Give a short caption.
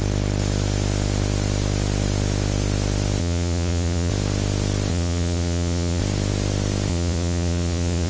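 Steady low electrical hum with many evenly spaced overtones under a constant hiss, the background noise of an old tape transfer; no other sound.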